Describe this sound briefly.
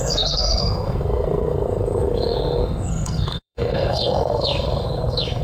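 Mating chorus of common frogs: soft, low croaking purrs repeating throughout. Songbirds chirp and trill over them.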